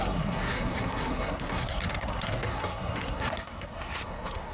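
Scattered clicks and knocks of hands handling the cargo-area fittings and the retractable cargo cover of a Jeep Grand Cherokee, with one sharp click about three and a half seconds in, over a steady low rumble.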